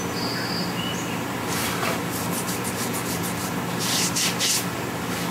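Bodum Santos electric vacuum coffee maker at the end of its drawdown: faint hissing and sputtering as the vacuum pulls the last coffee and air down through the filter screen into the carafe, with two louder hissing spurts about three and a half to four and a half seconds in, over a low steady hum.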